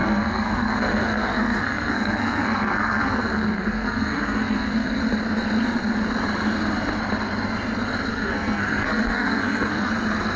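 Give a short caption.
HO scale model train running along its track, heard up close from a camera riding on the train: a steady mechanical hum with a slightly wavering pitch.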